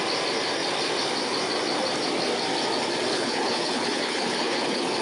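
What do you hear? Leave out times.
Outdoor forest ambience.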